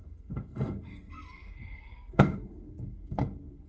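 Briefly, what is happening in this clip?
Hamsters scuffling over a carrot in a wire cage: sharp knocks and clicks scattered throughout.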